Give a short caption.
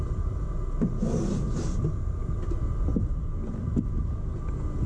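Steady low rumble of wind buffeting the microphone, with a few light knocks.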